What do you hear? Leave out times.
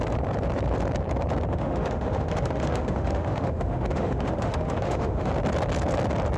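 Touring motorcycle cruising at steady road speed: loud, constant wind buffeting the microphone over the engine and tyre noise.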